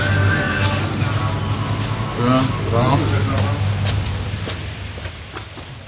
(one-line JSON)
{"title": "Poznan, Jana III Sobieskiego housing estate - convenient store", "date": "2014-07-11 22:00:00", "description": "binaural recording. a short visit to a convenient store.", "latitude": "52.46", "longitude": "16.90", "altitude": "101", "timezone": "Europe/Warsaw"}